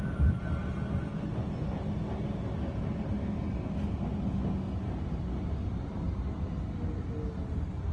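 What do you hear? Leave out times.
MTR M-Train on the Disneyland Resort Line heard from inside the carriage: a steady low rumble of the train running as it pulls in along the station platform.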